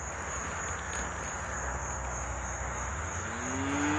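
A steady high insect drone over a hiss of wind and rustle. Near the end, a low drawn-out call rises in pitch and then holds for about a second.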